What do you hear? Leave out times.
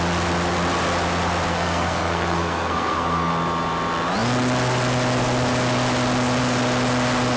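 A model aircraft's motor and propeller running, heard from the onboard camera as a steady, loud whine with rushing air.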